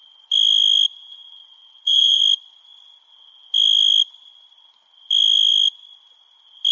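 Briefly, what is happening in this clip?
Night crickets: a steady high-pitched trill from a chorus.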